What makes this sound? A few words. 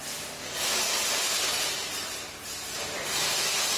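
fan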